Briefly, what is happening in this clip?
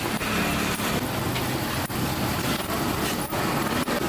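Steady road traffic noise from a busy street, vehicle engines running.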